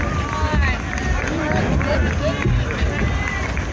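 A rake dragged through the sand of a long-jump pit to level it: a string of short scrapes, over background chatter.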